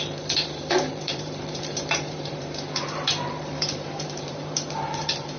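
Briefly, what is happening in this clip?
Whole dried red chillies frying in hot mustard oil in a large metal pot: a light sizzle with scattered crackles and pops.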